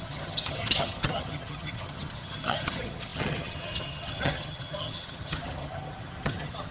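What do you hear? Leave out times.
Basketball bouncing on an outdoor hard court, irregular thuds of dribbling through the play, with players' voices calling out over it.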